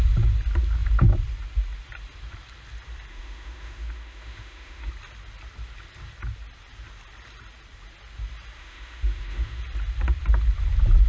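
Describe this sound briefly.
A hooked fish thrashing at the surface beside a kayak: irregular splashing and knocks against the hull, over low rumbling noise on the microphone.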